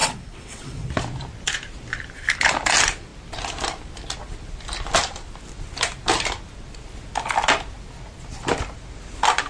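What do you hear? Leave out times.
Packaging being handled: a series of short, irregular crinkles and tearing rustles.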